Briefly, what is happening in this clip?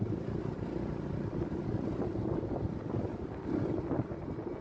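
Riding a motorcycle: wind rushing over the microphone with the engine running underneath.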